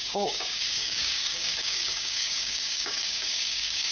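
Diced bell peppers, garlic and ginger sizzling in hot oil in a frying pan while being stirred with a wooden spatula: a steady frying hiss, with faint scrapes of the spatula.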